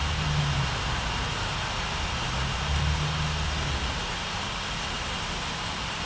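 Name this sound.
background rumble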